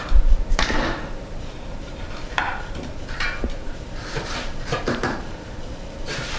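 A trowel scraping and smoothing damp sand-and-cement deck mud in a series of short, irregular strokes, with one dull thump under half a second in.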